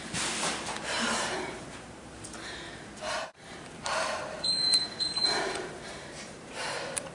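Heavy, rhythmic exercise breathing with hard exhales, interrupted near the middle by two short high beeps about half a second apart from an interval timer marking a change of interval.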